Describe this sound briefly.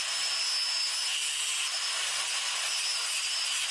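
Angle grinder with a cutting wheel spinning up and cutting through a steel screw and the washer welded to a bicycle frame's seat tube.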